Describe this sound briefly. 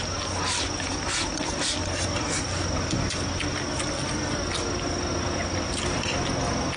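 Close-up eating sounds: chewing and lip smacks, with chopsticks clicking against the plate in short, irregular clicks. A steady high-pitched tone runs behind them.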